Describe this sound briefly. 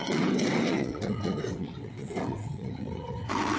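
Diesel engines of a farm tractor and a JCB backhoe loader running.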